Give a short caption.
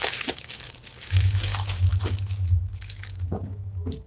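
Plastic mailer bags and wrapping crinkling and rustling as they are handled, in quick irregular strokes.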